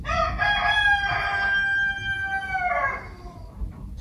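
A rooster crowing once: one long call of about three seconds that falls in pitch at the end.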